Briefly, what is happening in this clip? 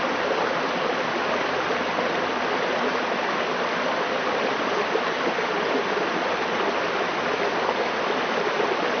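Shallow forest creek running over rocks.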